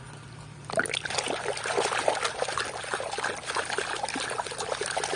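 Muddy, soapy water splashing and sloshing in a plastic basin as a hand scrubs toys with a sponge, starting suddenly about half a second in.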